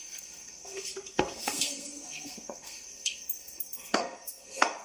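Metal cookware and utensils clanking: three sharp knocks, about one and a half seconds in and twice close together near the end, the first leaving a brief ringing, with small clatters in between.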